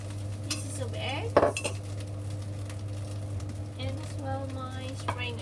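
Scrambled egg scraped off a ceramic plate into a pan of fried rice, with a few knocks and scrapes of the plate and wooden spatula against the pan, the loudest about one and a half seconds in. A steady low hum runs underneath.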